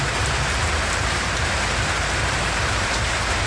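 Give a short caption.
Steady rain falling on a corrugated tin roof overhead and on the yard around it, a continuous even patter.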